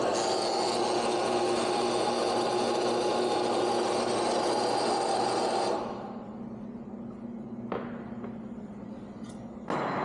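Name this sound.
coffee grinder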